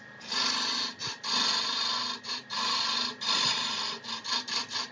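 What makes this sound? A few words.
wood scraping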